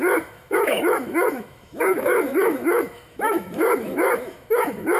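Large dog barking hard and fast, in volleys of about five quick barks each lasting about a second, with short pauses between: guard-dog warning barking at a man standing in front of it with a stick.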